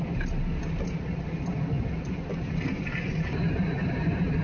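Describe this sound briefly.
Freight train of autorack cars rolling slowly past, a steady low rumble of wheels on the rails.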